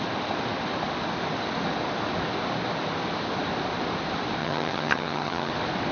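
Steady rushing outdoor ambience, with a single sharp tap of a kitchen knife on a wooden cutting board while an onion is sliced, about five seconds in.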